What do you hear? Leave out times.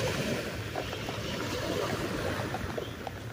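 Surf washing onto the beach, faint.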